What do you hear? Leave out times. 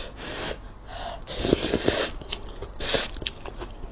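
Close-up slurping of noodles from a soup, with chewing and wet mouth clicks. Several airy slurps come one after another.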